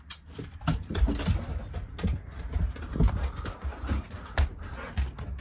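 Scattered light clicks and taps from the gas heater's thermostat mechanism being worked by hand, with one sharper click about two-thirds of the way through. The heater does not respond: there seems to be no electricity reaching it.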